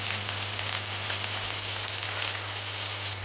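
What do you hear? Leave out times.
Battered tempeh deep-frying in hot oil in a frying pan: a steady sizzle with many small crackles and pops.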